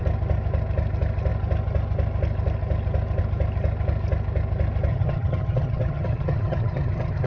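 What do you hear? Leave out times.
Yamaha DY37 marine engine idling steadily, with an even run of firing pulses, while water from the hull's outlet pipe splashes into the sea.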